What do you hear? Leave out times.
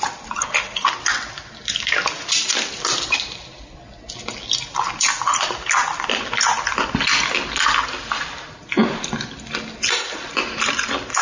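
Close-miked chewing of a sauce-coated giant octopus tentacle: a dense run of irregular soft clicks and smacks.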